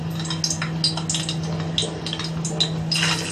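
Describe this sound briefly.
Whole peeled boiled eggs frying in a little hot oil in a kadai on low flame.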